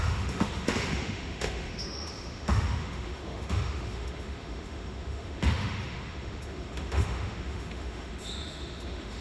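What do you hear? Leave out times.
A basketball bouncing on a hard gym floor, about seven irregular thuds that echo in the large hall.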